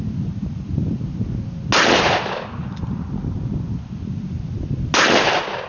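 Two shots from a 1961 Smith & Wesson Model 10-3 .38 Special revolver, fired single action about three seconds apart, each with a short echoing tail.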